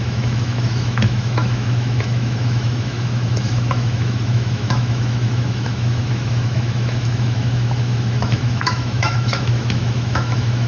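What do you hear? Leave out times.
Scattered clinks and knocks of kitchen utensils against pots and dishes, some ringing briefly, over the steady low hum of a range hood fan.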